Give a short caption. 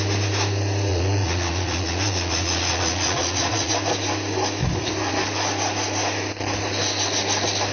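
A self-shine sponge rubbed briskly over a leather shoe to raise the shine, a continuous dry rubbing in quick back-and-forth strokes.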